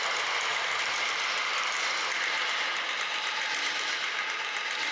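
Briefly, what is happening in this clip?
Contemporary percussion trio playing objects on tabletop setups, making a dense, steady wash of noise with a few faint held tones running through it.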